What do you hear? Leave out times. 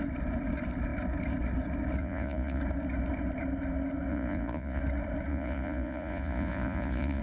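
Heavy wind rumble and buffeting on the microphone of a camera moving fast downhill, with a steady rush of air and road noise.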